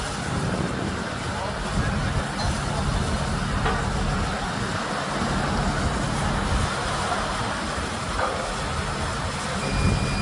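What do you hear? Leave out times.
Engine of heavy construction plant running steadily with a deep rumble.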